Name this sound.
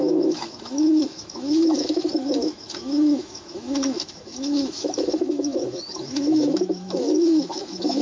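pigeon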